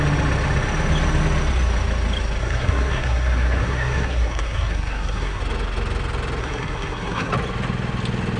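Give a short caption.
Truck engine running steadily at low speed, heard from inside the cab as it drives along a rough dirt track.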